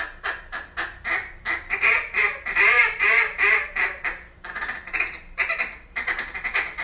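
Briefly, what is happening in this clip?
Buck Gardner Buck Brush acrylic single-reed duck call blown by a caller: several series of rapid mallard-hen quacks, each note rising and falling in pitch, run through the call's range from top to bottom.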